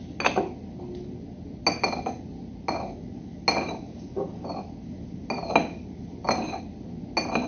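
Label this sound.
teaware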